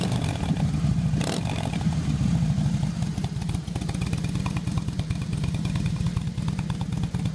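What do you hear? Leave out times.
2006 Harley-Davidson Softail Deluxe's Twin Cam 88B V-twin running steadily at a standstill through a Bassani Road Rage 2-into-1 exhaust, with a few short clicks along the way.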